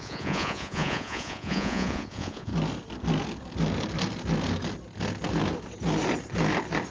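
Hip-hop track played very loud through the truck's Rockford Fosgate car-audio system and subwoofers, heard from outside the truck. The heavy bass pulses in a steady beat about twice a second.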